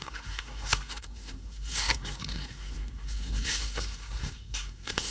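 A sheet of paper being folded by hand on a tabletop: uneven rustling and scraping with several short crisp crackles as the corners are folded to the centre line and the creases pressed flat.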